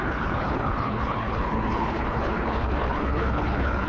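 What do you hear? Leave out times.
Police car siren on wail.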